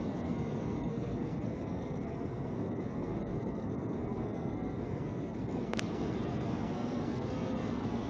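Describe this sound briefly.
Steady engine and airflow noise inside an airliner cabin in flight.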